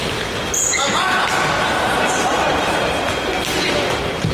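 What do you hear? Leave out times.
Players calling out to each other in a reverberant sports hall, with the futsal ball knocking off feet and the wooden floor.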